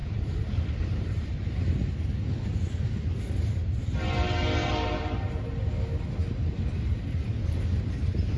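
Double-stack container train rolling past with a steady low rumble. About four seconds in, a distant locomotive horn sounds one short blast that fades away.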